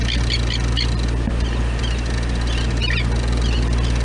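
Gulls giving short, high calls several times over the steady low hum of the boat's engine, with a single sharp knock about one and a half seconds in.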